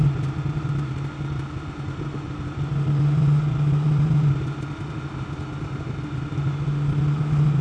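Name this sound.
truck engine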